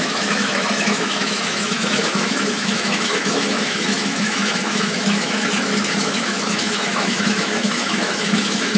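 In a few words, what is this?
bath tap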